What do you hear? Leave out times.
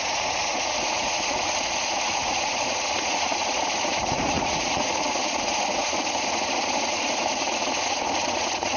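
Fiery Eye spinning firework wheel burning, with a steady hiss as it whirls and throws sparks.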